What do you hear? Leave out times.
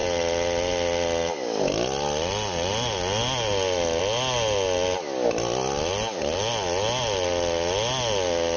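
STIHL 070 two-stroke chainsaw at full throttle, ripping lengthwise along a coconut log. Its engine pitch wavers up and down continuously as the chain loads and frees in the cut.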